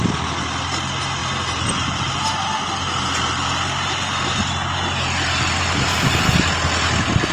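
Mahindra Novo 605 tractor's diesel engine running steadily under load as it pulls a three-disc plough through stony soil, with a broad rushing noise over the engine and a few knocks near the start and near the end.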